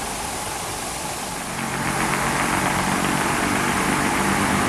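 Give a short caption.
British Rail first-generation diesel multiple unit approaching with its underfloor diesel engines running, growing louder.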